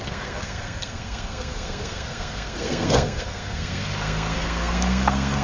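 Van engine running, a door shutting with a single knock about two and a half seconds in, then the engine rising steadily in pitch as the van pulls away.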